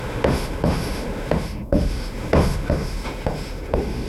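Chalk writing on a blackboard: a faint series of short, sharp taps and scratches, about two a second.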